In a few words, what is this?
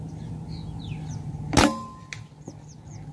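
air rifle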